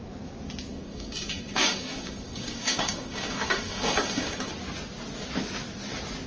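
Plastic packaging bags crinkling and rustling as a boxed DJ deck is lifted out and unwrapped, with one sharp clack about one and a half seconds in and a few lighter crackles after it.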